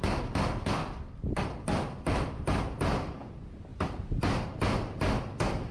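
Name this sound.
hammer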